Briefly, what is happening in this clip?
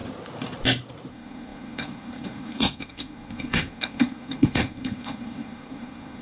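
K'NEX plastic rods and connectors being snapped together by hand.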